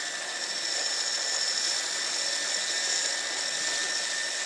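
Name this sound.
immersion blender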